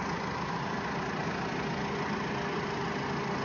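Deutz-Fahr 6135C tractor's four-cylinder diesel engine idling steadily.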